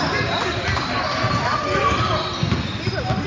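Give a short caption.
A basketball being dribbled and bouncing on a gym court during play, repeated thuds echoing in a large hall, with indistinct calls from players and onlookers throughout.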